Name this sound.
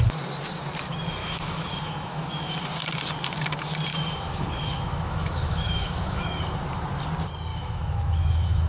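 bird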